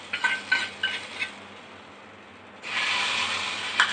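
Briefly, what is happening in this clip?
Hot ghee tadka of cumin, dried red chillies and curry leaves sizzling as it hits the dal khichdi, with a spoon clicking against the pan.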